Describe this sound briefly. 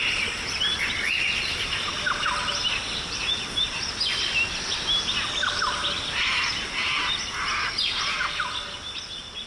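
Many small birds chirping and calling over a steady high hiss.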